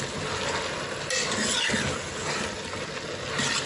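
Chopped mixed vegetables frying in a pot with a steady sizzle while a steel spoon stirs them, scraping and clinking against the pot; one sharp knock of the spoon on the pot about a second in.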